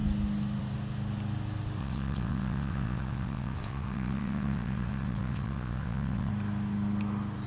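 A steady low motor hum with a few even overtones, like an engine running at idle, holding level throughout.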